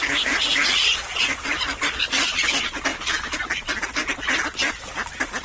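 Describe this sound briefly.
Ducks quacking over and over.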